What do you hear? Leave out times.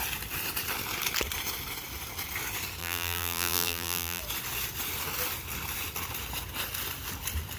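Dry fallen leaves crunching and rustling under puppies' paws as they run, jump and scramble after a flirt-pole lure dragged through the leaves: a continuous crackle made of many small crunches.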